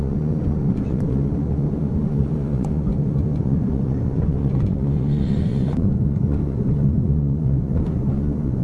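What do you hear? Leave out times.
Steady low rumble of a car being driven, engine and road noise running without a break.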